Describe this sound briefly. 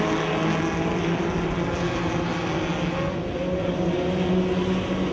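A pack of dirt-track race cars running laps together, several engine notes at different pitches rising and falling.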